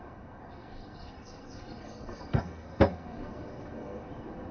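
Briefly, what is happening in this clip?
Small birds chirping in the background.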